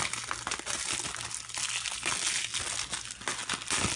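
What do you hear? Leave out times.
Plastic shrink wrap on a Blu-ray case crinkling and crackling continuously as it is handled and pulled off, with a few sharper snaps.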